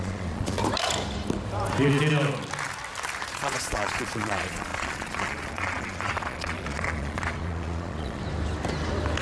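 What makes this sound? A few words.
tennis ball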